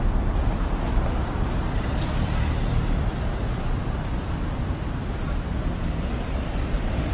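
City street traffic, with cars driving past a pedestrian crossing, and a steady low rumble of wind on the microphone.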